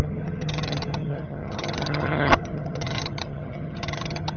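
Four short bursts of rapid mechanical ticking, about a second apart, over a steady low rumble, with one sharp click about two and a half seconds in.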